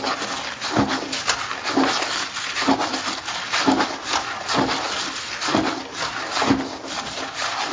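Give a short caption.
Toilet brush scrubbing and swishing through a bowl of sudsy cleaner water: quick, repeated strokes of bristles against porcelain and water.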